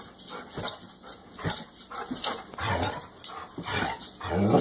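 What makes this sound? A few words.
dog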